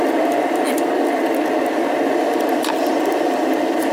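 A steady hum with a few light clicks and taps as the old bandsaw switch and its wires are handled.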